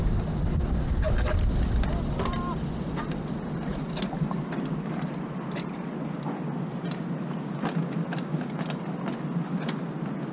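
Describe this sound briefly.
Trials bike hopping about on granite rocks, heard from a little distance: scattered faint knocks and clicks as the tyres land and the bike's parts rattle, over a steady low background.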